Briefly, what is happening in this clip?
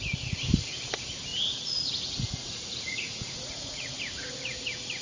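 Steady high-pitched drone of insects.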